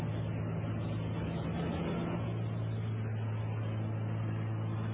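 Aircraft engine drone heard inside the airplane cabin: a loud, steady roar with a constant low hum.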